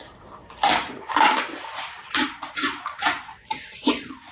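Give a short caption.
Close-up eating sounds from a person's mouth.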